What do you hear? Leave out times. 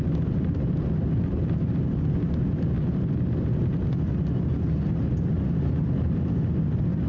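Cabin sound of an Airbus A350-1000 rolling down the runway for takeoff: a steady, loud, low rumble of its Rolls-Royce Trent XWB engines and the wheels on the runway.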